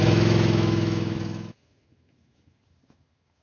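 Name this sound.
lawn tractor engine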